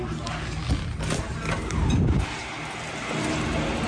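A door being opened and passed through: a few sharp latch clicks, a short creak, and a heavier low thump about two seconds in.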